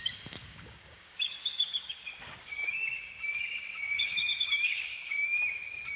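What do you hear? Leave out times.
Bald eagles calling: runs of high, thin piping notes, repeated many times over the first two-thirds. After a short lull, crows caw in quick series of short, hoarse calls.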